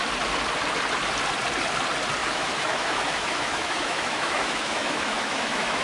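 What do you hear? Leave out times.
Shallow rocky stream running over boulders: a steady rush of water.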